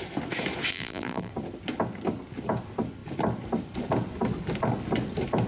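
Front suspension of a 2013 Hyundai Santa Fe clunking again and again as the car is bounced by hand, a quick run of knocks several a second. The clunk comes from a worn front sway bar link.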